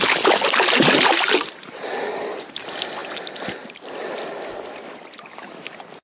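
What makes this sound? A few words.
fish splashing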